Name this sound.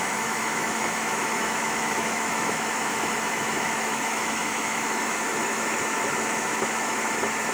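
hair dryer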